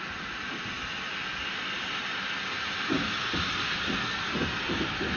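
Steam locomotive with a steady hiss of steam, slowly growing louder. From about two and a half seconds in, irregular low thumps of wind buffet the microphone.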